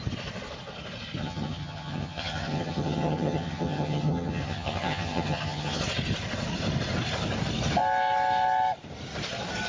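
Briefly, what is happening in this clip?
Steam chime whistle of an LNER A4 Pacific at the head of a double-headed train.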